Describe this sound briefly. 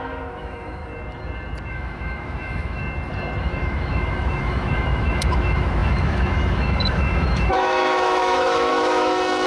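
BNSF diesel freight locomotive's air horn.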